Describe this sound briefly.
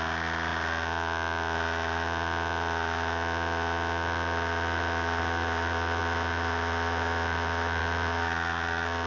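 Single-engine piston propeller aircraft's engine and propeller running at steady high power through the takeoff roll and climb-out, heard from inside the cockpit as a loud, even drone.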